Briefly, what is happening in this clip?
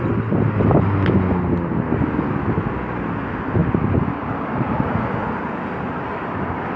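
Freight train of multilevel autorack cars rolling by: a steady rumble and clatter of steel wheels on the rails.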